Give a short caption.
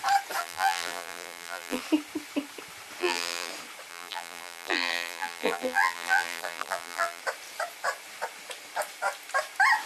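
Young puppies squeaking and whimpering in many short, high chirps in quick succession.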